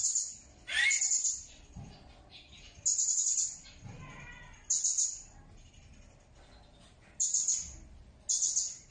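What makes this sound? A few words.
parrot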